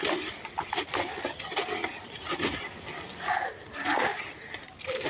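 Dry sand-cement chunks crushed and crumbled by hand: an irregular run of gritty crunches and cracks with grit pattering down. The loudest crack comes about four seconds in.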